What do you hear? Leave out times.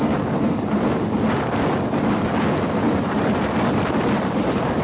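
Steam train.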